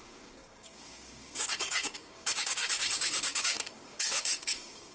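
Flat needle file rasping on a G10 knife scale, in three bursts of quick strokes; the middle burst is the longest, about a second and a half.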